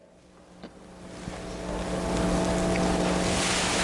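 Steady electrical hum with a broad hiss, faint at first and swelling over about two seconds to a fairly loud, even level. It is the kind of hum and hiss a church sound system or recording chain brings up in a pause between speech.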